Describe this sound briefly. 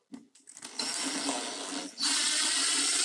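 Cordless drill driving a screw through a metal blind-mounting bracket into the wall.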